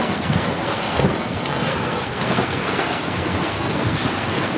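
Hydrothermal mud pot boiling and spitting: a steady rushing hiss with faint small pops scattered through it.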